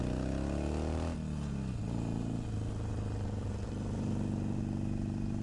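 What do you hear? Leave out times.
Motorcycle engine running under way.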